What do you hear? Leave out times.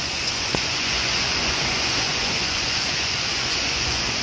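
Heavy rain pouring down steadily in a severe thunderstorm, the downpour swelling and easing slightly now and then.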